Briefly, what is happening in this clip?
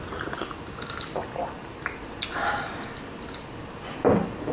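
Drinking and table sounds.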